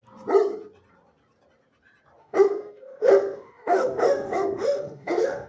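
A dog barking: a single bark, a pause, then a string of barks, the last few in quick succession.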